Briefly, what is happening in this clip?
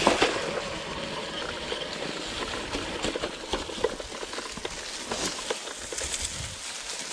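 Wind buffeting the microphone and mountain-bike tyres rolling over a dirt trail on a descent, with occasional knocks from bumps.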